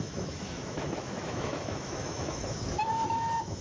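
Steam locomotive running, heard from the footplate as a steady hiss and rattle. About three seconds in, a short steam whistle blast sounds as one steady note lasting about half a second.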